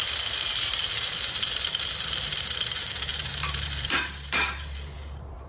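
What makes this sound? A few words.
hammer and chisel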